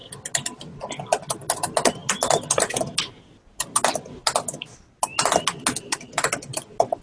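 Typing on a computer keyboard: a quick run of keystroke clicks, with a brief pause about halfway through.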